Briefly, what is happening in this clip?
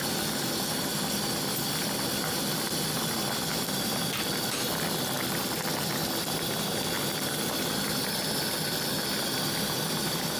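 Pot of beef and pork sinigang at a steady rolling boil, the broth bubbling, with a few sharp clicks here and there.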